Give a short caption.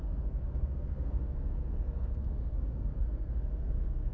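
A car driving at a steady pace: a continuous low rumble of engine and tyre noise with a faint steady hum.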